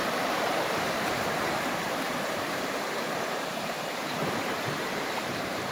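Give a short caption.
Small sea waves washing onto a sandy beach, a steady wash that swells and eases gently.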